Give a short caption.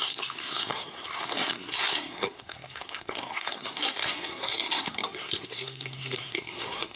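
Close-miked chewing and crunching of McDonald's french fries and chicken nuggets.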